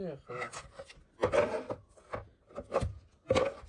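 Flat-pack desk panels of white laminated particleboard being handled and moved on a carpeted floor: a few short scraping knocks of board on board.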